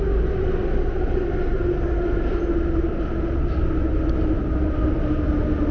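Metro train heard from inside the passenger car: a steady rumble of wheels on rail with a motor whine that slowly falls in pitch as the train slows toward a station.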